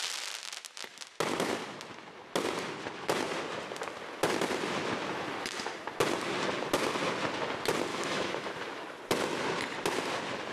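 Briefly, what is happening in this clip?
Fireworks display: a steady stream of aerial bursts over a dense hiss.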